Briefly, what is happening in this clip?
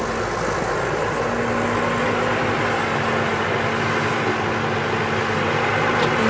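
Caterpillar E120B tracked excavator's diesel engine working under hydraulic load as it digs and loads soil.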